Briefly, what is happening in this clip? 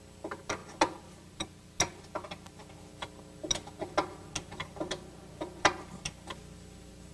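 Metal clicks and clinks of a wrench working the upper control arm's attaching nut loose on its stud: an irregular run of sharp clicks.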